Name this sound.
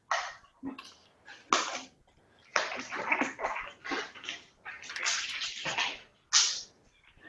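exercise band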